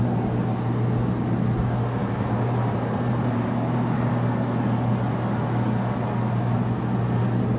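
A steady low hum with a faint even hiss behind it, unchanging throughout.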